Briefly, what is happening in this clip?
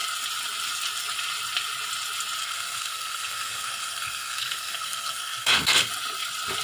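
Bottle gourd and potato pieces sizzling in hot oil in an iron kadai, stirred with a steel spatula that scrapes and knocks on the pan.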